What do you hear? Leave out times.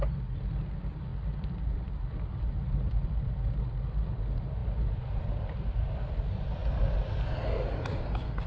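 Steady low wind rumble on the microphone of a camera riding on a bicycle climbing a paved road. A car that has just passed fades away in the first moment, and a few faint clicks come from the bike.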